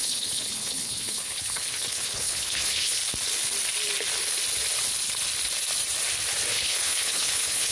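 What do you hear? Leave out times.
Pieces of climbing perch (koi fish) sizzling steadily as they shallow-fry in hot oil in a metal wok. A metal spatula taps and scrapes against the pan now and then as it turns them.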